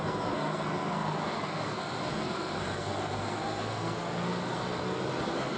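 Large off-highway mining dump trucks driving past, their diesel engines making a steady, heavy drone.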